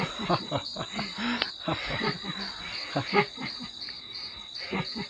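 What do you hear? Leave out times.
Crickets chirping in a rapid, even pulsing trill, a night-time ambience.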